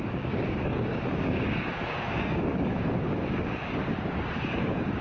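Jet engines of an Airbus A320-214 running steadily as it taxis onto the runway, mixed with a steady rush of wind buffeting the microphone.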